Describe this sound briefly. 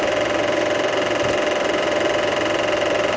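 Super 8 film projector running: a steady mechanical whir with a constant high hum, unchanging throughout.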